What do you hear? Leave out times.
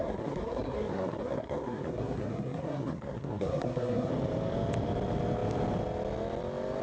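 2020 Yamaha R1's crossplane inline-four engine cruising at about 5,500 rpm in fourth gear.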